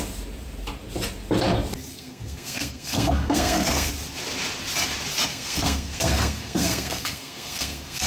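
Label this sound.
wood scraping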